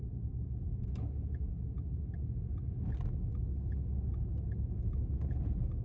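Steady low rumble of a car in motion, heard from inside the cabin, with a regular light ticking about two and a half times a second and a few brief knocks.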